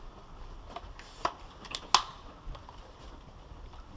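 Three short, sharp clicks over quiet room noise, the loudest about two seconds in.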